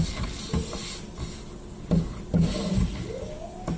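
Paper strips being slid across and patted down on a wooden tabletop, a light rustle with a few sharp taps about two and two and a half seconds in.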